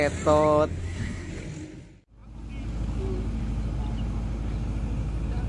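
A voice speaks briefly over a steady low hum, which fades. After a sudden cut, a steady low rumble takes over.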